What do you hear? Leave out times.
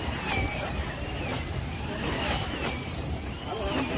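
Wing-class slot cars racing on a large multi-lane track.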